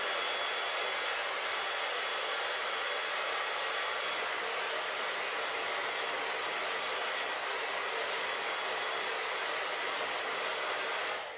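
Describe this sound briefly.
Hair dryer blowing steadily to dry a damp rubber slide sandal, a rushing air noise with a faint whine on top.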